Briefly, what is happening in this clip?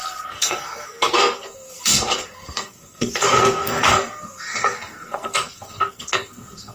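Pot and metal utensils clattering in a kitchen.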